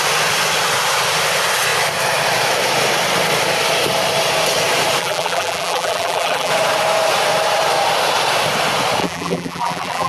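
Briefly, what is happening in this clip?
Steady outdoor background hiss that slowly swells.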